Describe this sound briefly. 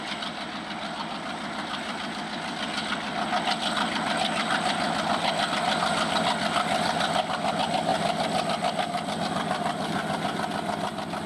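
Twin ALCo WDG3A diesel locomotives working under power, their 16-cylinder ALCO 251 engines chugging as the heavy freight train approaches.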